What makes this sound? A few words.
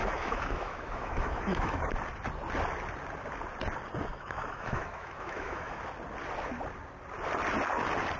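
waves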